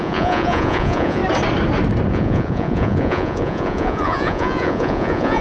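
Steel roller coaster train climbing the lift hill, its chain and wheels keeping up a steady run of rapid clicks and rattles over a low rumble, with riders' voices over it.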